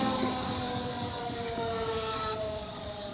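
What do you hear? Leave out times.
DB Class 425 electric multiple unit pulling away, its electric drive whining in several tones that glide slowly downward while the train's running noise fades.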